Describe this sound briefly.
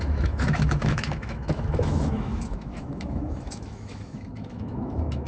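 Handling and movement noise as a person climbs into a semi-truck cab: rustling of clothing and the phone, a string of sharp clicks and knocks, and metallic jingling.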